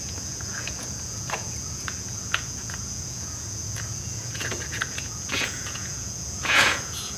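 Short hiss of a WD-40 aerosol can sprayed through its straw under a rubber motorcycle handlebar grip to loosen it, near the end, with a few small clicks and taps of tools on the grip. A steady high-pitched drone sits underneath.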